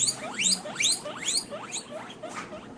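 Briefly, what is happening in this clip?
Guinea pigs wheeking.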